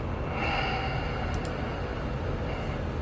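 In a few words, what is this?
laptop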